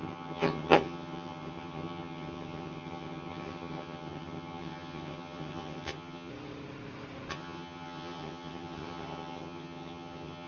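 Heavy machinery engine running steadily, with two sharp knocks about half a second in and a couple of faint clicks later; the sound cuts off abruptly near the end.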